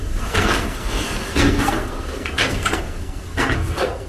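Slow footsteps scuffing and crunching on a gritty concrete floor, about one step a second, in an arched concrete tunnel.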